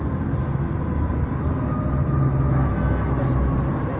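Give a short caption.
City street traffic.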